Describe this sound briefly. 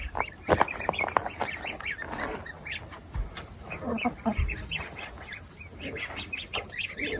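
Goslings peeping.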